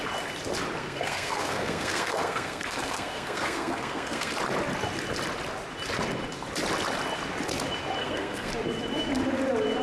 Moyeuvre-Grande, France - Asphyxiant gas in the mine
Exploring a district in the underground mine where asphyxiant gas level is high. We have some Drager gas detectors. At 2:50 mn, the first detector is shouting, telling us it's dangerous. There's not enough oxygen (16% oxygen, this is 50% the oxygen you need in a normal level, and very too much carbon dioxide). We are going more far than dangerous, that's why it's shouting hardly during all the recording. In fact, we try to reach some stairs, written on the map, in aim to climb to an upper level. It's not very distant from the tunnel where we are. It would means a better air, because carbon dioxide is heavier than air. Unfortunately, the stairs are too far for us, going there would means to reach a district where oxygen level is 14%. This kind of level causes death within 5 to 10 minuts, no more. It means we encountered a defeat and we can't explore an entiere district where there's an enormous stone crusher (written on the map as a gigantic machine).
14 January, ~09:00